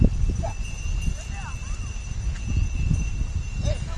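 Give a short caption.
A pair of Hallikar bullocks drawing a wooden harrow over dry, tilled soil: a rough low rumble of the dragging harrow and hooves, with a few short bird chirps and a faint steady high tone.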